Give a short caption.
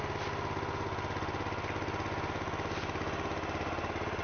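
The Burro walkie forklift's small engine runs steadily and works its hydraulics, its speed dipping and rising a few times while the forks lift and extend under a 3,000 lb pallet, at the machine's rated load.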